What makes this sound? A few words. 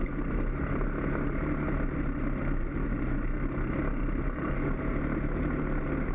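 motorcycle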